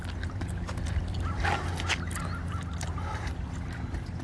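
Light footfalls of a runner skipping on a wet, slushy track, heard as scattered soft slaps over a steady low outdoor rumble.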